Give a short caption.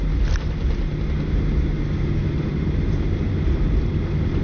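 Jet airliner's engines at taxi power heard inside the cabin.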